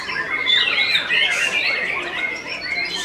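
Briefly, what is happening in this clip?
White-rumped shamas singing, a dense, unbroken mix of overlapping loud whistles, pitch glides, rapid chirps and trills.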